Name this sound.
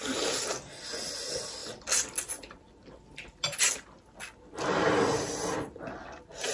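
noodle slurping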